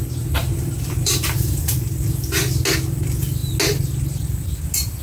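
Light, scattered clicks and taps of utensils and dishes at the stove as fried dried fish is dished onto a plate, about ten in all, over a steady low hum.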